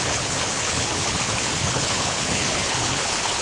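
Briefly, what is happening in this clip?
Steady rush of a river's flowing current.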